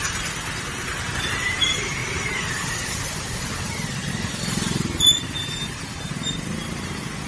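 Motor scooter riding through shallow floodwater: a steady rumble of engine, wind and splashing water, with a faint wavering squeal about one and a half seconds in.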